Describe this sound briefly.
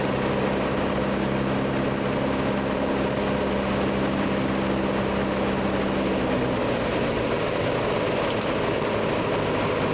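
Piper PA-28-161 Warrior's four-cylinder Lycoming O-320 engine and propeller running steadily, heard from inside the cabin.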